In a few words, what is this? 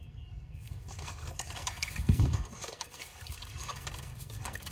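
pouring water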